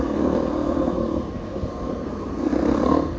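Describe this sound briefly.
Dirt bike engine under way on a dirt trail, pulling steadily with the throttle rolled off and back on several times.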